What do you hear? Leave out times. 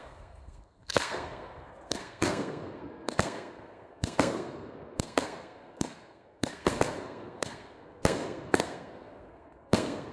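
A 16-shot, 200-gram consumer firework cake firing.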